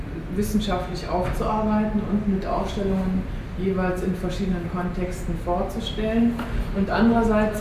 köln, mediapark, sk photographische sammlung - fotoausstellung, märz 2004 (binaural recording)
Cologne, Germany, 10 March 2004, 14:30